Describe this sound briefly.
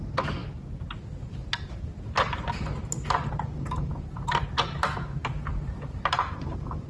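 Handling noise from a diecast metal Maserati race-car scale model being turned in the hands: irregular small clicks and taps of its metal and plastic parts.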